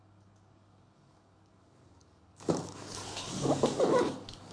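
Hands gripping and turning a taped cardboard shipping case: cardboard rubbing and scraping, with a few short squeaky glides. It starts suddenly about two and a half seconds in, after near silence.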